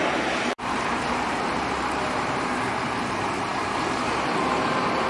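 Scania K340iB coach's rear-mounted diesel engine running at low revs as the bus rolls slowly through a turn, a steady engine sound broken by a sudden brief drop-out about half a second in.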